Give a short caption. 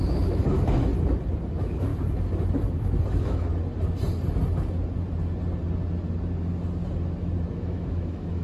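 Nankai electric commuter train running past over the station's points and curves: a rapid run of wheel clacks over rail joints and switches.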